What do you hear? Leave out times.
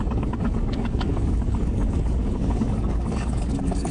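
Sany SY215C excavator's diesel engine running steadily under working load as the arm and bucket dig, heard from inside the cab.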